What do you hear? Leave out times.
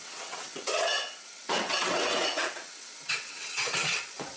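Stainless pot and colander clattering.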